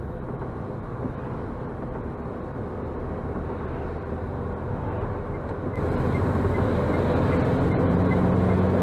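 In-cabin road and engine noise of a car on a wet road. About five and a half seconds in, the engine grows louder and steadier as the car accelerates to overtake, and a faint turn-signal tick comes in about three times a second.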